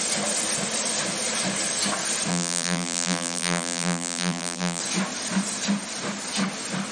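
Steam locomotive 01 0509-8 pulling away with its train. A steady hiss of steam escapes around the cylinders, and the exhaust chuffs become distinct about one and a half seconds in, quickening to about three a second as it gathers speed.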